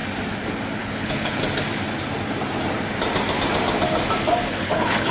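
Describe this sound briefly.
Hyundai 210 tracked excavator's diesel engine running steadily under load while it shifts stone, with rocks clattering and knocking against each other and the bucket a few times.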